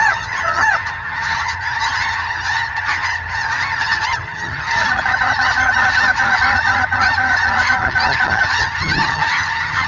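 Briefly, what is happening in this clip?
A large flock of snow geese calling overhead.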